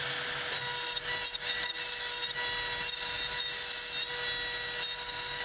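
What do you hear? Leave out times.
CNC router spindle whining steadily as its bit cuts a pocket into a block of hardwood.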